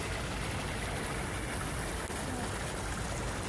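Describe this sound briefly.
Steady rushing of water at a river weir, with a few brief clicks now and then.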